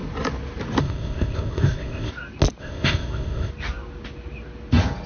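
Scattered light clicks and knocks of a plastic oil bottle and funnel being capped, picked up and set down on a workbench, with one sharp knock about two and a half seconds in and another near the end.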